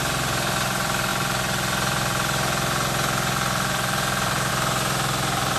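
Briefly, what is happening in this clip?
Small petrol engine driving a rice milling machine, both running steadily at a constant speed, with no change as grain is fed into the hopper.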